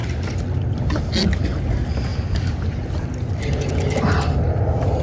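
Choppy water slapping against a kayak hull over a steady low rumble, with scattered light clicks and knocks.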